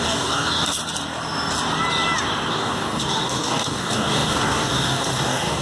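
Steady outdoor background noise with faint distant voices and a few light clicks.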